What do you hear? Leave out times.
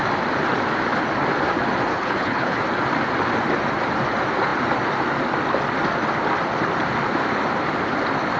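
Small waterfall cascading over boulders in a stream: a loud, steady rush of water.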